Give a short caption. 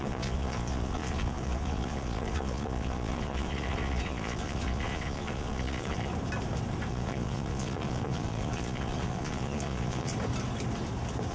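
Hail and rain falling, a steady hiss with scattered sharp ticks of stones striking hard surfaces.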